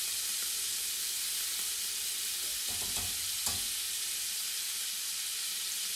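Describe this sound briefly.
Beef steak frying in foaming butter in a cast-iron skillet: a steady sizzling hiss.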